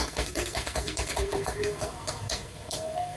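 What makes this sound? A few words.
clicks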